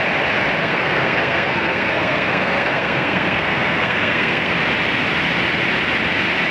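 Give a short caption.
Airbus A320 jet engines running at idle as the airliner taxis in, a steady, even noise that does not change.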